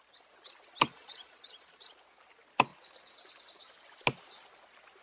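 Axe chopping wood, three sharp strikes about a second and a half apart, with birds chirping in the background.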